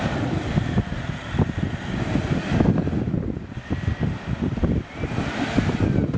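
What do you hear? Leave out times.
Land Rover Discovery 3 driving through deep mud, its engine running under load as the tyres churn through the bog.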